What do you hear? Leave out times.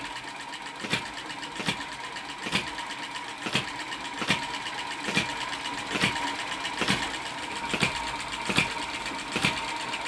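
Model vertical hit-and-miss engine running and belt-driving a gear reduction unit, model windmill and pump: evenly spaced sharp clicks over a steady whine. The windmill grinds a bit for want of oil.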